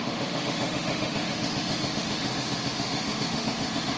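A Ford Bronco's 302 small-block V8 with full-length headers idling steadily, with a fast, even pulse.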